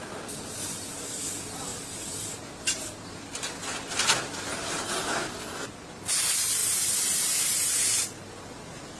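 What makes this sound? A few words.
compressed air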